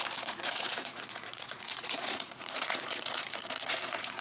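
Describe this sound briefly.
Thin clear plastic zip bags crinkling as they are handled and opened, in irregular crackling bursts.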